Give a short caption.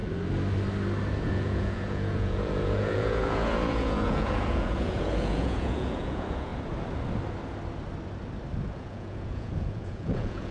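City street traffic.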